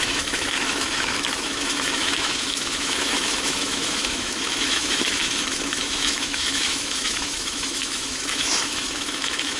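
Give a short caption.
Mountain bike riding along a trail: steady rolling and tyre noise with a steady hum beneath and frequent small clicks and rattles from the bike.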